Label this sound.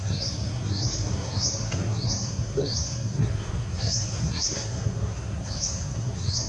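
bird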